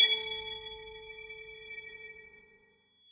Sound effects > Objects / House appliances
BELLHand-Blue Snowball Microphone, CU Large, Strike Nicholas Judy TDC
A large handbell strike.
bell, Blue-brand, Blue-Snowball, hand, handbell, large, strike